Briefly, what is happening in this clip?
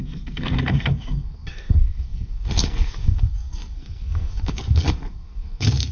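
Clanks, knocks and clinks of steel tools working on a mini excavator's hydraulic ram and boom pivot pin.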